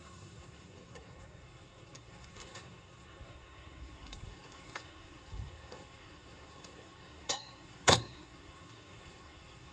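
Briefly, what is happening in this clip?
Pop-up camper's bunk end being handled during break down: a handful of sharp metallic clicks and clanks, some ringing briefly.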